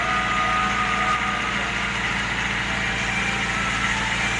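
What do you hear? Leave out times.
A fire truck's engine running steadily at a constant speed, driving the pump that feeds its charged hoses, with a steady hiss of water over it.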